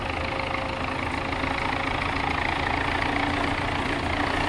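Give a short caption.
Small narrow-gauge locomotive engine running. Its note rises slowly and it grows gradually louder.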